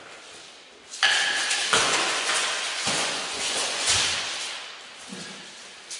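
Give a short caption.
Armoured fencers' mail and armour clattering as they close in and grapple with training daggers.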